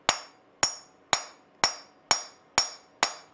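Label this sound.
hammer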